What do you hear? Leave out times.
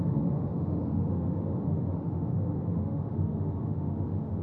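Steady low rumble of car cabin road and engine noise while riding in a moving car.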